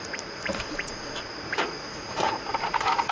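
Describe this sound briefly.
Metal chopsticks clicking against a tin can while canned food is scooped out.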